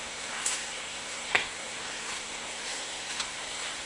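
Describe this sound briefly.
A few faint, irregular clicks from handling a crimp terminal, a wire and a hand crimping tool as the terminal is set in the crimper's jaws.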